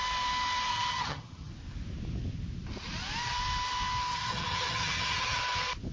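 Power saw cutting a log in two runs: a short burst of about a second, then a longer run of about three seconds whose motor whine climbs quickly to a steady pitch. A low rumble from the cut sits under both.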